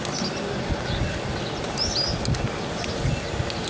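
Hands squishing thick tandoori marinade paste around a steel bowl, soft and low, with a couple of short bird chirps about one and a half seconds in.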